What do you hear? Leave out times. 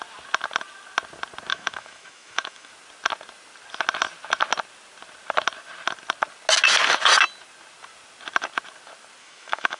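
Footsteps tapping and clicking irregularly on a hardwood floor.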